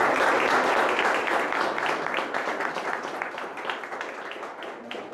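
Audience applauding. It is loudest at the start and thins out into scattered single claps that die away.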